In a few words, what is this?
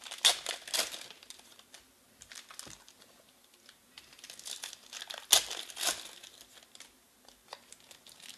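card pack wrapper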